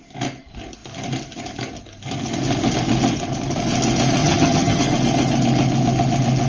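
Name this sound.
sewing machine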